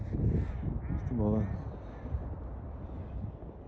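A large bird gives one harsh call about a second in, lasting about half a second, over a steady low rumble of wind on the microphone.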